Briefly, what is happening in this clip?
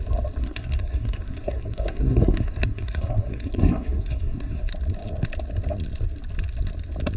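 Underwater sound picked up by a submerged camera: a steady low, muffled rumble of moving water with faint scattered clicks throughout.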